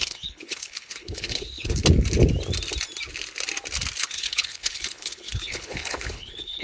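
A lion gives a deep, low grunt about one and a half seconds in, one of a slow series of calls. Birds chirp throughout, over a dry, fine crackle.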